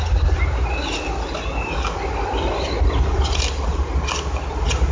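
A Cudeman 148M bushcraft knife's Scandi-ground blade shaving a dry hazel stick into a feather stick, with about four short, sharp scrapes in the second half. Wind rumbles on the microphone and birds chirp faintly.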